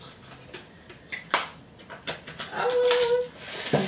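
Cosmetics packaging being handled: a sharp click about one and a half seconds in, a few lighter clicks, then rustling. Near the end there is a short, steady, high-pitched whine.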